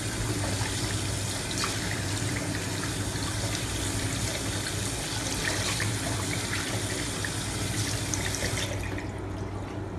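Bathroom sink faucet running, its stream splashing over hands being washed in the basin. The water is shut off near the end.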